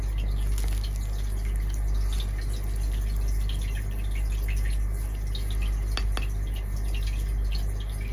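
Kitten licking and chewing sticky natto off wooden chopsticks: a run of small wet clicks and smacks, with a few sharper ones in the second half, over a steady low hum.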